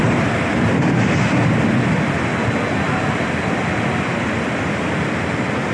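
Floodwater rushing fast with heavy rain falling: a steady, unbroken noise of moving water.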